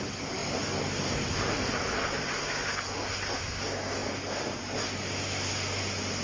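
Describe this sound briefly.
Self-service car wash high-pressure lance spraying foam onto a KTM dirt bike: a loud, steady hiss of spray over a low, steady hum.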